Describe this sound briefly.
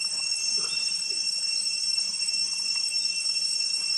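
Steady, high-pitched insect drone made of two even tones.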